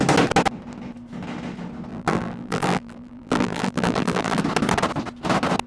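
Hand tool worked against the edge of a sheet-steel patch panel held in a hammer form, trimming away excess metal, with irregular runs of sharp metallic strokes: a short group at first, another around two and a half seconds in, and then a dense, continuous run. A faint steady hum lies underneath.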